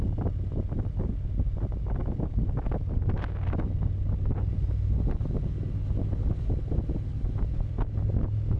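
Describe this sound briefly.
Wind buffeting the microphone on a moving Ducati motorcycle, over the steady low drone of its engine.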